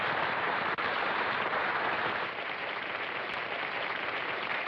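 Audience applauding, a dense, steady clapping that eases off a little about halfway through, with a dull top end typical of an old film soundtrack.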